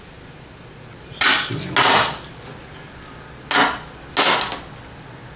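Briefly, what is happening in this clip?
A stack of half-dollar coins clinking and sliding against one another as they are handled and fanned through in the hand, in several short bursts.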